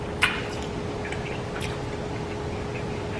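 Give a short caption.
Close-miked eating sounds from a seafood boil eaten by hand.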